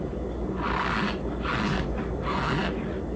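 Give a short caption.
Mouth and breath sounds of a person eating a spoonful of dry cornstarch.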